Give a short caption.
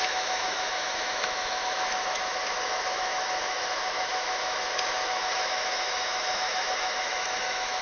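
Mini fiber laser marking machine running, a steady whirring hum of its cooling fans with one clear held tone.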